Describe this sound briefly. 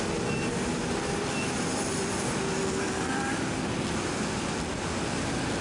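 Steady roar of roadway traffic mixed with the hum of heavy engines running.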